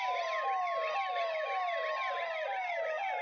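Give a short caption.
Sirens sounding as a public alert for a mask-awareness drive.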